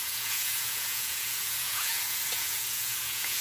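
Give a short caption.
Wood ear mushrooms, bamboo shoot and shiitake frying in oil in a hot pan and being stirred with a wooden spatula: a steady sizzle with scattered scrapes and taps of the spatula.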